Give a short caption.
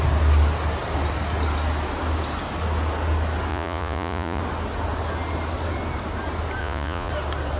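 Outdoor ambience: a steady low rumble under a hiss of noise.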